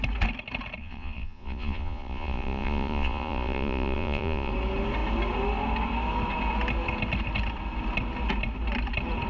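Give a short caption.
Side-by-side UTV engine running under way, its pitch rising and falling with the throttle over a steady low rumble.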